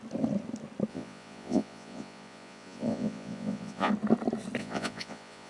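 Muffled underwater sound picked up through a camera's waterproof housing: irregular low thuds and knocks of moving water, with a brief cluster of sharp clicks about three and a half seconds in.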